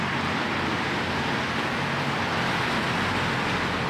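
Steady road traffic noise, an even hiss of passing cars with no distinct events.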